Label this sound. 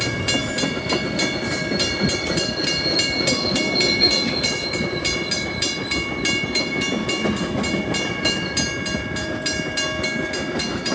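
train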